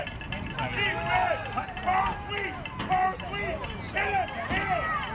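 Many voices from a football crowd and sideline shouting and cheering at once, short excited yells overlapping one another.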